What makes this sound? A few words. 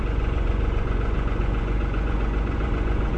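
tractor engine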